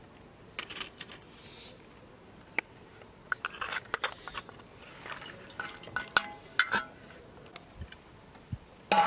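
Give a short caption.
Potato being sliced on a flat stainless steel slicer over a steel plate: repeated scraping strokes across the blade.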